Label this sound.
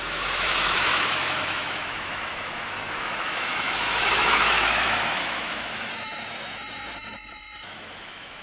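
vehicle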